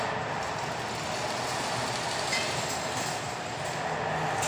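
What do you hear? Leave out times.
Fully automatic single-wire chain link fence weaving machine running: a steady mechanical clatter with scattered clicks.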